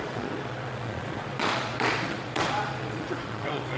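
Three sharp smacks in quick succession, about half a second apart, over a steady low hum.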